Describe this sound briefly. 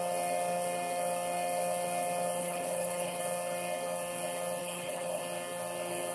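Arduino-controlled NEMA 24 stepper motor spinning a .308 brass case in a 21st Century neck turner while the cutter shaves the case neck. It makes a steady electric hum with several fixed pitches.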